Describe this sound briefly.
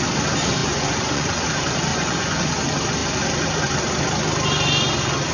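A motor vehicle's engine running steadily at idle: a low hum under a rushing noise, cut by two brief drops to silence.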